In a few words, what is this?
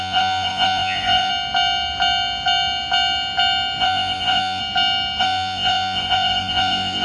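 crossing alarm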